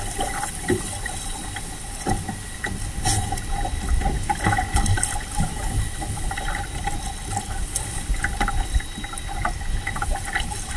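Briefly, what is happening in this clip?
Water sloshing and splashing against the hull of a small home-built SCAMP sailboat under way, in small irregular slaps, over a steady low wind rumble on the microphone.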